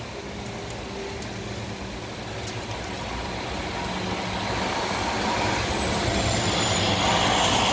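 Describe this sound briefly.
City street traffic, with a large road vehicle's engine running as a steady low hum under road noise.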